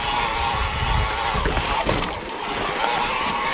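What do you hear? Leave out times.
An e-bike's drive motor whines as the rider pedals.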